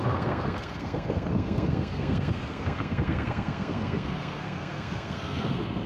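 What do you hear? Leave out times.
Road traffic going past on a city bridge, with wind buffeting the microphone.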